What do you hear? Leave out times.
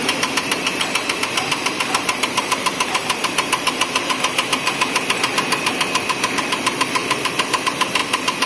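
High-speed label die-cutting machine running.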